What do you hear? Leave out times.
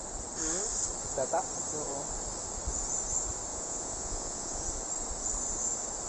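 Steady high-pitched insect chorus of crickets or cicadas, pulsing without a break.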